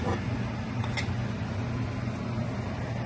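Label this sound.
pot lid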